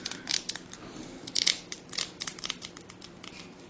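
Small hard-plastic clicks and creaks from a stuck arm being twisted and worked in the shoulder socket of a PVC figure. A quick run of clicks thins out after about two seconds, with a few more just after.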